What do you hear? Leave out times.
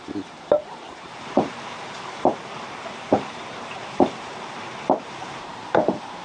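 Wooden pestle pounding a soft white mash in a mortar.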